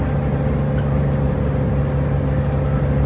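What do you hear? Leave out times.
Cummins N14 inline-six diesel of an International truck heard from inside the cab, running steadily while cruising.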